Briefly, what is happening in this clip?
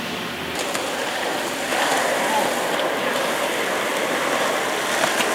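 Skateboard wheels rolling on a paved path as two skateboarders ride past.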